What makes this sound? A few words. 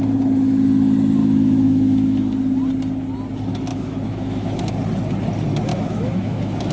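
miniature train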